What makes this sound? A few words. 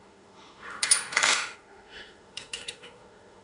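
hand tool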